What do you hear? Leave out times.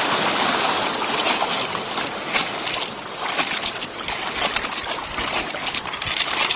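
Water rushing and splashing.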